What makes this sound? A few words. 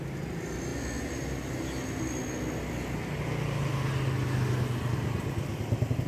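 vehicle engine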